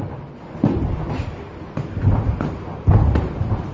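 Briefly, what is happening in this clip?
Padded boxing gloves thudding as punches land during sparring.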